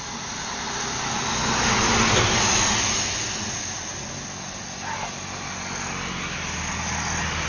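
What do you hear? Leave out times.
Road traffic.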